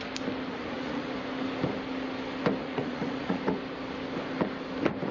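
Irregular light knocks and clicks of a replacement door latch assembly being fitted up into place and slid forward inside a car door, over a steady hum.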